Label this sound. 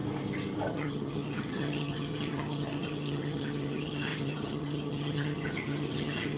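kitchen noise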